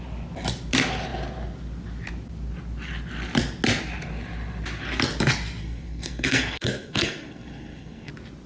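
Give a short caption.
Fingerboard (a finger-sized skateboard) doing tricks on a tabletop: about a dozen sharp, irregular clacks of the deck and small wheels popping and landing.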